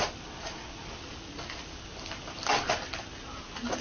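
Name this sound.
packaging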